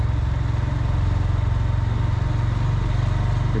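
Motorcycle engine running steadily while the bike is ridden, with a deep, even hum heard from the rider's seat.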